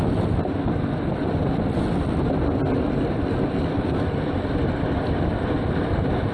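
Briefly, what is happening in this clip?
Steady rush of wind and road noise on a bike-mounted camera on a racing bicycle at about 25 mph.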